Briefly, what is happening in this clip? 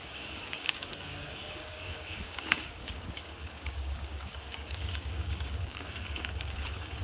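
Bicycle ride on a dirt trail: a steady low wind rumble on the microphone over the noise of the tyres rolling on dirt, with a few sharp clicks from bumps along the way.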